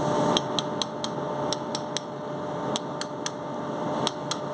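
Light hammer taps on a steel pin punch set in a spindle's lock nut, knocking the nut round to loosen it: about fifteen sharp metallic clicks, often in quick twos and threes.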